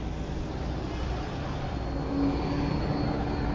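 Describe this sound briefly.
Busy street traffic noise with a steady low rumble, and a motor vehicle passing close.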